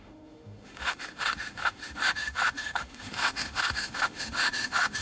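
Rough rasping strokes against a bundle of hemp warp threads, about three or four a second, starting about half a second in. It is the sound of the warp being worked by hand: tied off with cord or cut.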